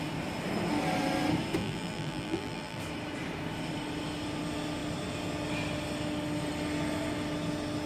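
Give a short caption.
ACCURL MS8 hydraulic guillotine shear's hydraulic pump and motor running with a steady hum.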